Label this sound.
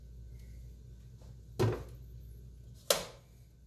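pepper grinder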